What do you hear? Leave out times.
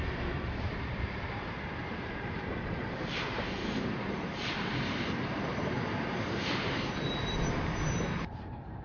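Steam train running on the line: a steady rumble.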